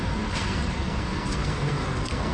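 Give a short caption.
Steady low rumble of room noise with a faint steady hum, broken by a few light clicks.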